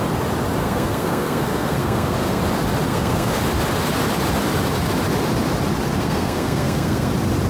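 Surf breaking and washing up a sandy beach: a steady rush that swells a little about three and a half seconds in, then eases.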